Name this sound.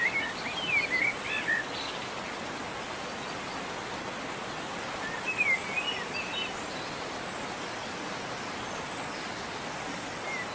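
bird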